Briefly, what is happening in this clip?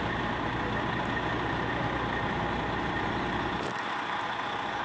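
Fire truck engine running steadily, a continuous drone with a steady hum.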